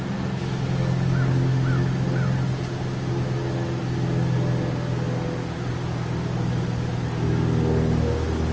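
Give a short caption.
Steady low mechanical hum carrying a few pitched tones, slowly swelling and easing in level.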